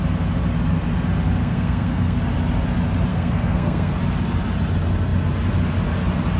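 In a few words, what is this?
machine hum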